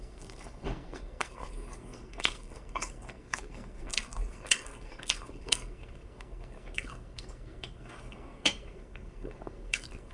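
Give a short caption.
Close-miked chewing of a mouthful of fast-food sliders and fries.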